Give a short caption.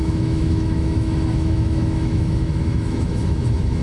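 Jet airliner cabin noise in flight: the engines and airflow make a loud, steady low rumble with a steady hum over it.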